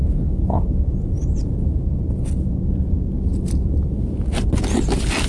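Fingers scraping and parting loose garden soil around radish plants close to the microphone: scattered small crackles, with a louder cluster of rustling crackles near the end, over a steady low rumble.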